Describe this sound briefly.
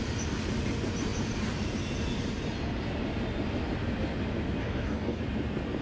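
Double-stack intermodal well cars of a freight container train rolling steadily past close by, their steel wheels running on the rail.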